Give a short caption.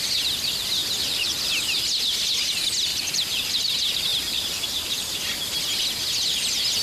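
Crickets chirping in a steady, even pulse.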